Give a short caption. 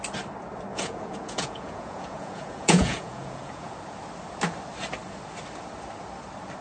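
Metal tube knocking and clicking as it is handled and clamped in the vise of an abrasive chop saw.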